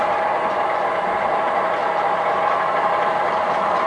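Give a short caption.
Model train running on the layout.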